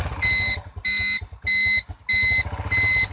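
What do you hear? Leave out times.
Motorcycle turn-signal beeper sounding in time with the flasher relay.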